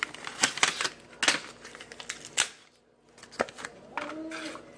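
Sharp clicks and taps from small metal-and-plastic phone ring kickstands being handled and set down on a granite countertop. There is a quick run of them in the first few seconds and one more about three and a half seconds in.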